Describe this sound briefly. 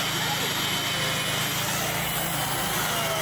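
Battery-powered carving tool running steadily as it cuts into a block of ice.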